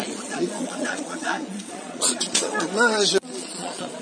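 Men's voices calling out and chattering on the sideline, somewhat quieter than the shouting just before and after.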